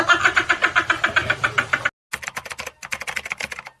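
A man laughing hard in rapid, evenly repeated bursts. The laughter breaks off about two seconds in, comes back in thinner bursts after a short gap, and cuts off abruptly at the end.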